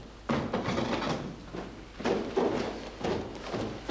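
Scuffling and shuffling as a man takes hold of an old man and hauls him along, in two noisy stretches that start suddenly about half a second in and again about two seconds in.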